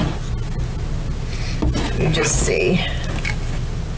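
A single sharp click about halfway through, then a brief whispered mutter from a woman.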